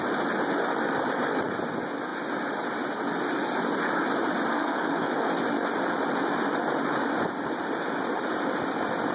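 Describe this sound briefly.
Eurocopter AS350 Astar helicopter running on the ground after landing, its turbine engine and turning main and tail rotors making a steady rushing noise.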